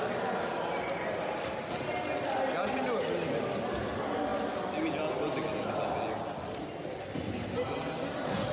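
Indistinct chatter of players and spectators echoing in a gymnasium during a stoppage in play, with scattered light knocks and clicks.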